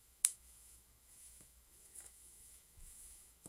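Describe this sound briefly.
Handling of a plush fleece dog outfit: faint rustling of the fabric with a few sharp clicks.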